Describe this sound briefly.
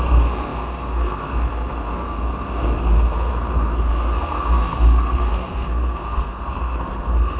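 Yamaha Fazer 250 single-cylinder motorcycle riding in traffic.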